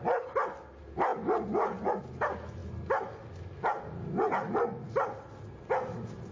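German shepherd barking over and over, sharp barks coming in quick uneven runs, at times two or three within a second.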